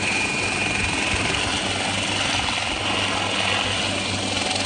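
Schweizer 300 (Hughes 269) light piston helicopter hovering close by: a steady beat of the rotor blades and the drone of its four-cylinder engine, with a high whine over it.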